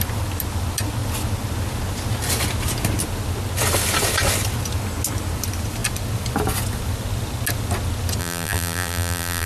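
Small parts clicking and tapping as fingers fit a clip and a bushing back onto a steering column, with a brief scraping rustle about three and a half seconds in, over a low steady hum.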